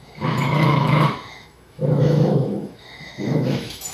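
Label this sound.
dog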